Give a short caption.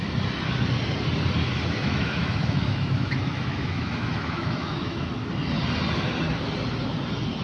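Road traffic going by: motorbikes, cars and a heavy diesel truck.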